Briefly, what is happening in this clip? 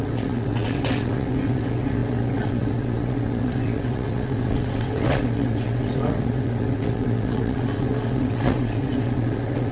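A steady low mechanical hum, with a few scattered light knocks of a knife on a wooden cutting board as raw chicken breasts are sliced.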